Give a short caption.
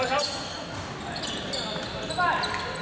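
A basketball being bounced on a hardwood gym floor, with repeated sharp impacts, amid players' and spectators' voices, echoing in a large sports hall.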